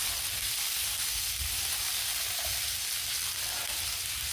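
Shrimp sizzling in vegetable oil on a Blackstone flat-top griddle, a steady hiss. A single small click sounds about four seconds in.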